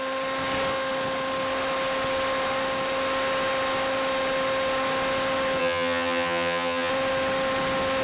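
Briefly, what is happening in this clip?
RC model plane's electric motor and propeller heard from the onboard camera.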